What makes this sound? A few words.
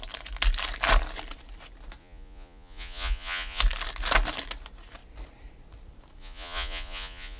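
card pack wrapper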